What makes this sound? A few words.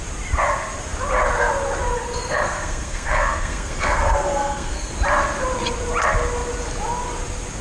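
dogs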